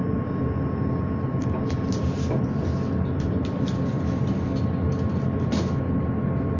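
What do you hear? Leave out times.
Steady low drone of a ship's machinery and ventilation heard in a cabin, with a faint steady whine.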